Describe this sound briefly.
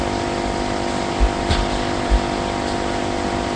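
Steady hum made of several level tones.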